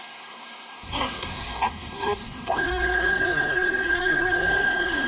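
Kodak Mini 2 Retro dye-sublimation photo printer feeding photo paper during a colour pass. A few short buzzy clicks come as the mechanism starts, then its motor whine rises and holds steady for about three seconds. It stops briefly and starts again with the same rising whine near the end.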